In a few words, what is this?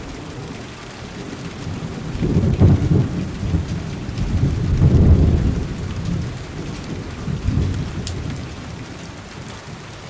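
thunderstorm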